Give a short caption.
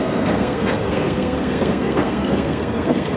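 A freight train of open-top hopper cars rolling steadily past.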